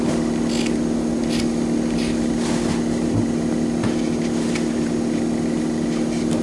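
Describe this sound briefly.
A steady low hum, with faint, short scratching strokes of a pencil drawing on a small paper card.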